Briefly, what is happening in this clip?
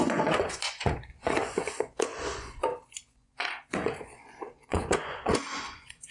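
Plastic housing of a Porsche Cayenne LED headlight being turned over and worked on a wooden workbench: irregular bursts of scraping and rattling with several sharp plastic clicks and knocks.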